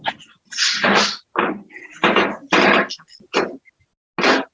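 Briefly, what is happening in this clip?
Short scraping and knocking handling sounds of a utensil and food being worked on a serving plate, a string of brief bursts that cut in and out through a video-call microphone.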